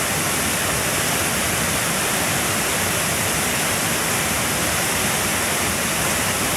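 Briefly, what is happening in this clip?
Small woodland waterfall cascading down a rock face into a pool: a steady, even rush of falling water.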